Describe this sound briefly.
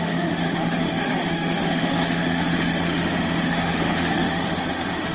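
Kubota DC-70 combine harvester running steadily while cutting rice: a continuous diesel engine hum with the mechanical noise of its cutting and threshing gear.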